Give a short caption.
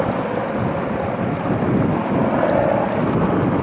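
Four CFM56 turbofan engines of an Airbus A340-300 running at taxi idle: a steady jet rush with a faint held whine, and some wind on the microphone.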